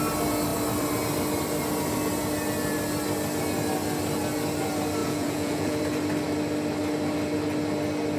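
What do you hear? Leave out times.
Samsung WW90 front-loading washing machine winding down from its 800 rpm pre-wash spin.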